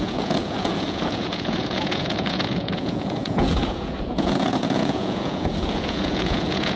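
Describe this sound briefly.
Aerial fireworks display: shells bursting in quick succession.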